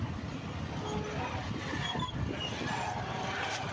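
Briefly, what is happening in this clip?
Motor vehicle engines running close by in a stopped or slow-moving line of traffic, a steady low rumble, with indistinct voices and a few short knocks.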